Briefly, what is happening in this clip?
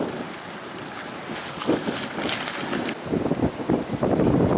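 Wind noise on the microphone over outdoor vehicle sounds.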